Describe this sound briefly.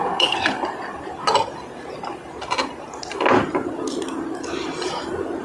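Metal spoon clinking and scraping against a plate while scooping rice, in irregular sharp clinks.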